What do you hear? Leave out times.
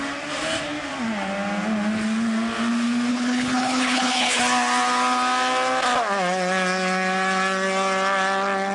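Citroën AX hill-climb race car driven hard up a mountain road, its engine note loud and repeatedly rising and falling as it climbs and drops through the revs.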